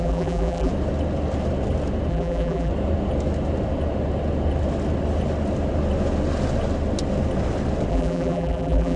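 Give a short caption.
A vehicle driving: a steady, low engine and road rumble with no sudden events.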